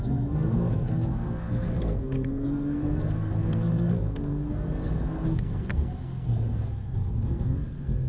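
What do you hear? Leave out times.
Alfa Romeo Giulia Quadrifoglio's twin-turbo V6 heard from inside the cabin, revving up and dropping back over and over as the car is driven hard around a track, accelerating and easing off through the gears.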